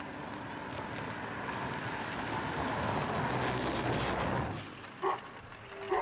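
A GAZ Volga sedan drives up and passes close, its engine and tyre noise swelling steadily, then cutting off abruptly just before five seconds in. A few short, sharp sounds follow near the end.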